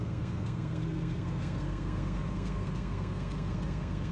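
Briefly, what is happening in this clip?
Onboard sound of a 602 Sportsman dirt modified's GM 602 crate V8. It first runs at pace-lap speed in a steady drone.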